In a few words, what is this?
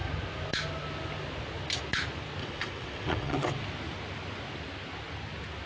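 hand tools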